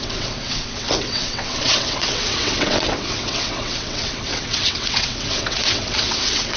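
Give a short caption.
Elbow and forearm massage grinding slowly into the oiled skin of a man's upper back.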